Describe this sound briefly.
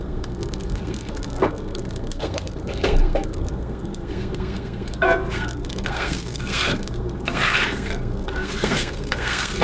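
Spatula scraping scrambled egg out of a cast iron skillet into a ceramic bowl: repeated scrapes and knocks against the pan and the bowl rim over a steady low background noise.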